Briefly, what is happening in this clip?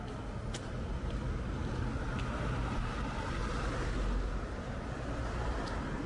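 Road traffic: cars and a van driving past on a town street.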